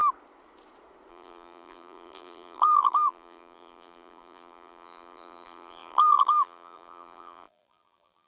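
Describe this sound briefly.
Zebra dove (perkutut) cooing: short rolling calls of a few quick notes.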